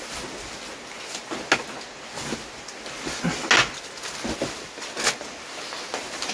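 A handful of short, sharp knocks and snaps, the loudest about three and a half seconds in and a smaller one about one and a half seconds in, over low background hiss.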